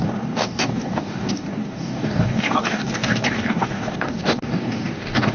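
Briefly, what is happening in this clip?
Irregular clicks and knocks of vegetables, a palm-leaf plate and a metal bowl being handled on a wooden chopping board.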